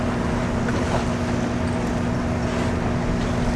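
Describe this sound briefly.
Steady hum of idling machinery, with a constant low tone that holds level throughout, over a general noisy rumble.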